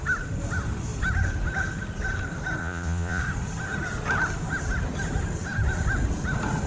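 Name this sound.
crow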